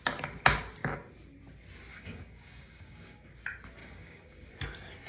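Light handling noises: several sharp taps and knocks in the first second and another near the end, with faint rubbing in between.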